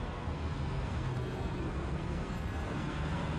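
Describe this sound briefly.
Street traffic noise under an elevated railway: a steady rumble of passing vehicles.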